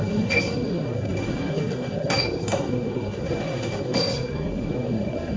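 Elevator car in motion with a steady hum. Three short high beeps sound about two seconds apart, each with a click.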